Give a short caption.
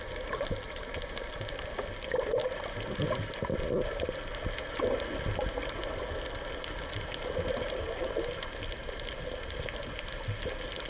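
Water sloshing and bubbling around a camera held just under the sea surface while snorkelling, heard muffled through the water, with irregular small splashes and knocks.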